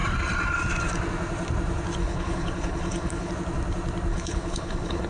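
Steady low background rumble with a faint hum, and a few light clicks as small metal parts are handled.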